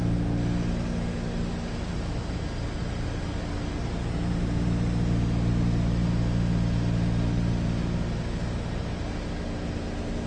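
Steady drone of a DC-3's twin radial piston engines and propellers on approach, a deep pulsing tone that swells and fades slowly, while the landing gear travels down.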